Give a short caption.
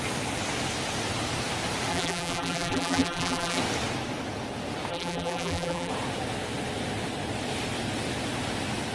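Steady, even background noise of a large indoor shopping-mall atrium, with no single sound standing out.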